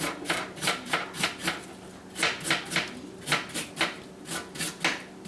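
Kitchen knife chopping an onion on a cutting board: quick, even taps, about four a second, with a short break a little over one and a half seconds in.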